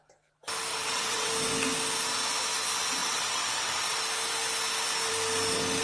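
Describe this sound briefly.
Metal clinks as the drill chuck is worked on the sanding drum's shaft.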